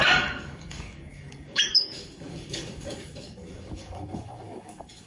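Pet parrots calling: harsh raspy squawks near the start, then a loud, sharp, shrill screech about one and a half seconds in, followed by faint scattered clicks.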